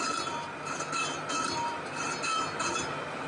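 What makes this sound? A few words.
metal clinking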